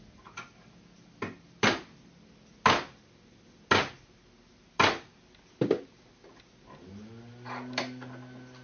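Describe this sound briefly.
Small hammer tapping a hard push-in bumper into a German-style hair shear clamped in a bench vise.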